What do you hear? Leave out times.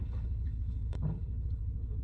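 Low, steady rumble of a pickup truck running, heard from its tailgate.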